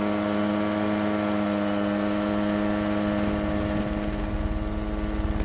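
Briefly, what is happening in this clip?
Mosquito ultralight helicopter's engine running hard at full climb power, heard from on board as a steady drone that holds its pitch.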